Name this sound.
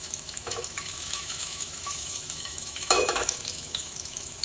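frying garlic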